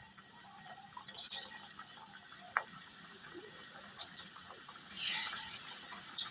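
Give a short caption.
Vegetable pakoras deep-frying in hot oil in a kadai, a steady sizzle with sharp pops and crackles.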